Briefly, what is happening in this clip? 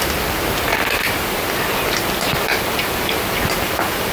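Persian kittens mewing faintly, about three short high-pitched mews that fall or arch in pitch, with soft clicks and knocks in between.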